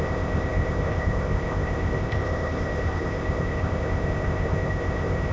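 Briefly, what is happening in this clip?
Volvo B12BLE bus engine idling, heard from inside the cabin: a steady low rumble with an unchanging high whine over it, the odd engine sound of this bus.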